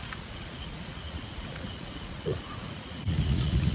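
Crickets trilling steadily at night, one high unbroken tone. A few faint clicks, and a low rumble joins about three seconds in.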